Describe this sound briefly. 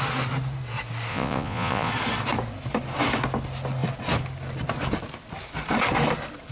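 Hands fitting a blind into wooden side channels at a van window: wood rubbing and scraping, with scattered short knocks and clicks.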